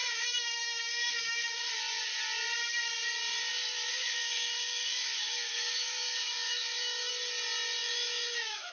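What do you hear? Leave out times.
Coaxial copter's contra-rotating propellers and motors whining steadily in hover, the pitch wavering slightly.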